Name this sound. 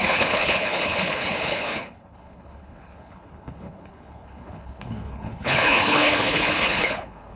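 food chopper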